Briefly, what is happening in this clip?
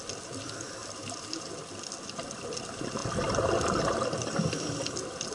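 Underwater reef sound.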